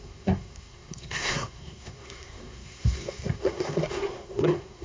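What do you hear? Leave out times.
Plastic toy ponies being handled and moved about, giving several short rustling bursts.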